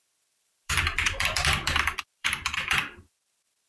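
Typing on a computer keyboard: a run of quick keystrokes starting about a second in, a brief pause, then a shorter run.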